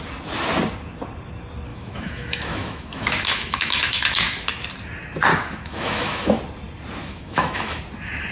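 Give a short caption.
Rust-Oleum Camouflage aerosol spray paint cans giving several short bursts of spray hiss, with two spells of quick clicking rattle that are the loudest part, typical of the mixing ball as a can is shaken.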